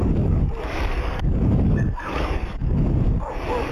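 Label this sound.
wind noise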